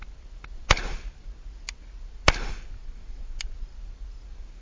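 Two rifle shots about a second and a half apart, each a sharp crack with a short echoing tail. Faint ticks fall between them.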